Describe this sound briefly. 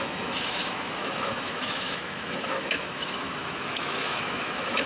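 Automatic meat slicer cutting raw pork belly.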